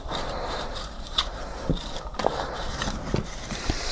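Hands crumbling and scraping soil inside a plastic tote, a soft crackly rustle with a few scattered sharp ticks.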